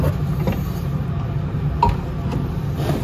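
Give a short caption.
Scattered metallic clinks and knocks as the motorcycle exhaust, its bolt and hand tools are handled while the bolt is threaded in by hand, a few of them ringing briefly. A steady low hum underneath.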